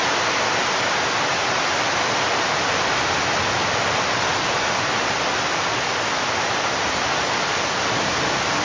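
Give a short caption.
Heavy rain falling in a steady hiss during a thunderstorm.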